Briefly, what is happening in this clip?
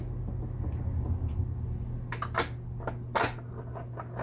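Plastic cover parts of a Singer 7256 sewing machine being handled and fitted onto the body.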